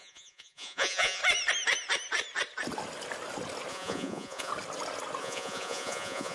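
A person laughing in quick repeated bursts for about three seconds. After that comes a steady outdoor hiss with faint water sounds from a swimming pool.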